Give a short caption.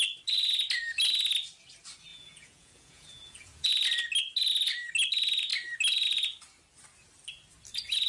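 Prenjak (tailorbird) calling loudly.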